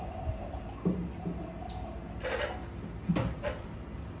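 A few small clicks and taps of a young monkey's hands picking at food on a plate, with a short rustle about two and a half seconds in.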